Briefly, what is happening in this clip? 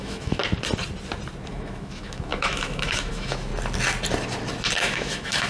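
White paper envelope being opened carefully by hand: irregular crinkling and small tearing sounds as the sealed flap is peeled and torn open bit by bit.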